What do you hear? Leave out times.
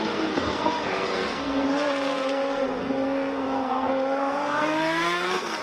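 Porsche 911 SC rally car's air-cooled flat-six engine revving hard. Its note climbs and falls again and again.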